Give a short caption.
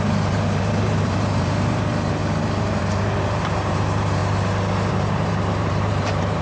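A mobile crane's engine running steadily at a constant speed, a low even hum that does not change.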